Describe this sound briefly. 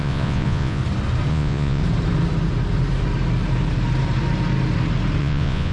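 Steady low hum of motor-vehicle engines from road traffic.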